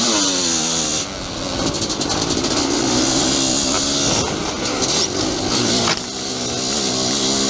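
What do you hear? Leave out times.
Onboard motocross motorcycle engine at race pace, its pitch rising and falling again and again as the rider revs, shifts and rolls off into turns, with a rushing hiss in stretches.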